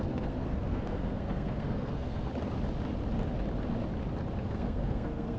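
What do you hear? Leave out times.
Heavy rainstorm with wind heard from indoors: raindrops hitting window glass over a steady low rumble.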